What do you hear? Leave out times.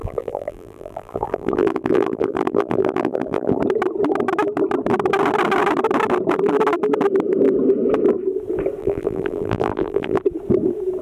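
Underwater noise picked up by a submerged camera in a swimming pool.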